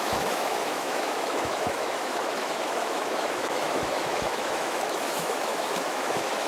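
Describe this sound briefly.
Shallow river rushing over stones.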